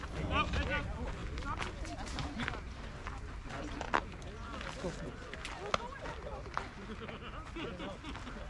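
A single sharp crack of a bat hitting a softball, followed by a hubbub of voices calling out in the background, with a few more sharp clicks later on.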